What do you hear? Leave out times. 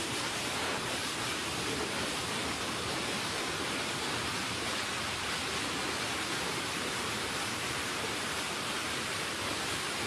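Loud, steady rushing noise from a chili stem cutting machine running, with no clear rhythm or tone.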